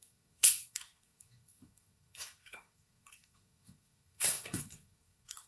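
Small plastic Lego pieces clicking and snapping as they are handled and pressed onto a Lego plate. There are a few sharp clicks, the loudest about half a second in, and a quick cluster of clicks around four and a half seconds in.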